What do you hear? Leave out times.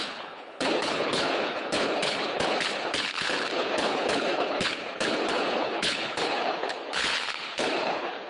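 Two 16-shot consumer fireworks batteries (cakes) firing.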